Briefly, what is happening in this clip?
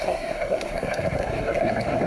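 Underwater noise on a scuba dive: a steady, muffled rush of water with scattered faint clicks.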